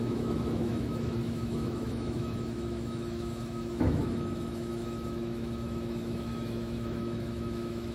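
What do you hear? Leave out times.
Hydraulic car scrap baler running: a steady, constant-pitch hum from its motor and pump while the press lid is lowered by its hydraulic cylinders.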